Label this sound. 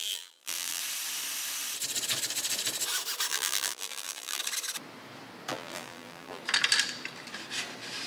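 power tools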